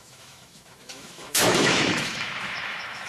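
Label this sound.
rifle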